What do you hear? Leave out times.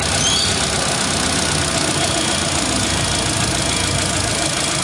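Holden Astra 1.8-litre Ecotec four-cylinder engine idling steadily under the open bonnet.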